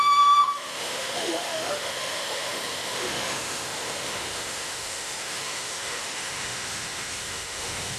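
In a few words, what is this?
steam whistle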